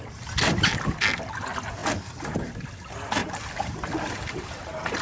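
Boat-at-sea ambience: wind on the microphone and water moving against the hull, with several short noisy bursts, the loudest a little over half a second in.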